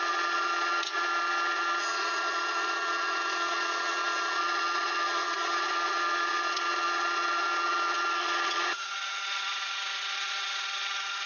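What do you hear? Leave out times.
Thickness planer running steadily as walnut boards are fed through it, with a few sharp ticks.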